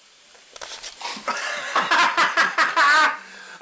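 Loud burst of excited laughing and exclaiming from men's voices, mixed with knocks and handling noise, starting about a second in and stopping just before the end.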